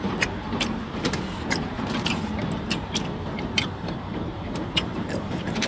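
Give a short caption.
Chewing with scattered small mouth clicks and smacks, over a steady low hum of a car cabin.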